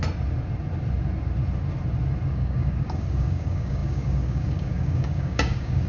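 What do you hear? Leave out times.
Oat and banana pancake batter frying in a nonstick pan.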